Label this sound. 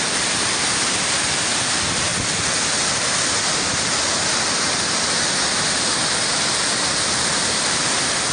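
waterfall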